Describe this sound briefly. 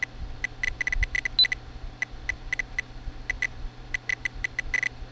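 PC internal speaker beeping out the earthquake program's events.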